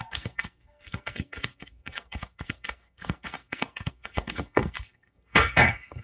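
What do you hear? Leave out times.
A deck of tarot cards shuffled by hand.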